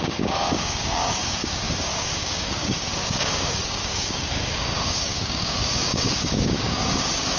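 Steady outdoor background noise, an even hiss and rumble, with a few soft knocks and rustles.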